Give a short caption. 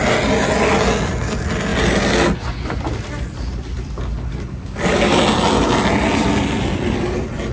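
A razor knife scraping along the steel-edged straight edge as it scores 7 to 8 ounce leather, in two long drawn strokes.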